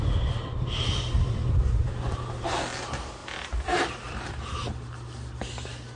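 Soft, scattered rustling and handling noises of neckties being hung on a wire tie hanger, over a low steady hum.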